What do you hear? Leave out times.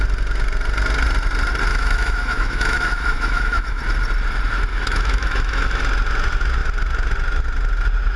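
Go-kart engine running at speed, heard from on board the kart through a lap: a steady droning whine over a deep rumble, rising and falling only slightly through the corners.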